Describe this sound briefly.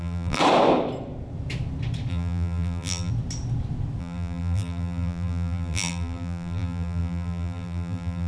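.22 LR Walther GSP target pistol shots, echoing.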